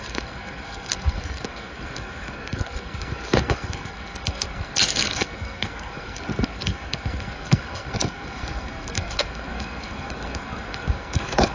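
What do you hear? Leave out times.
Small hand tools and parts clicking and tapping against an iPhone X during battery-replacement work, in scattered irregular clicks with a few sharper ones.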